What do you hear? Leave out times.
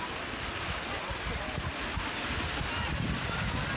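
Outdoor ambience: distant voices over a steady rushing noise.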